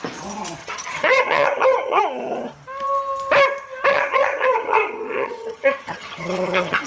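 Dog "singing": a string of howls that waver up and down in pitch, with one held note about three seconds in.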